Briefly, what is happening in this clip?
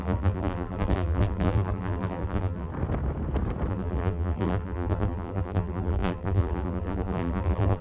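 Wind buffeting the microphone in a moving Honda S2000, a steady rush with gusty spikes, with the car's engine and road noise underneath.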